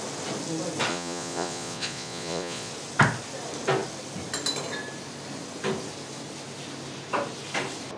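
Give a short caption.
Dishes and utensils being handled: scattered light knocks and clinks.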